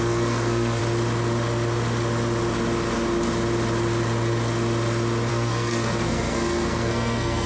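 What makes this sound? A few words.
lawn mower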